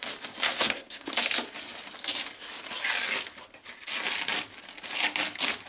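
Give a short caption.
Plastic moisture-barrier sheet crackling and rustling as it is peeled by hand off the inner metal of a Mercedes-Benz W116 door, in uneven spurts of irregular crackles.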